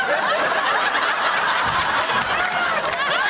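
A burst of laughter from the sitcom cast and studio audience, many voices laughing at once, loud and sustained, as a take breaks down.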